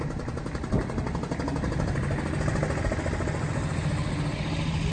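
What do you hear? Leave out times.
A procession of vintage tractors, cars and a motorcycle driving slowly past, engines running at low speed. The sound swells and fades as each vehicle goes by.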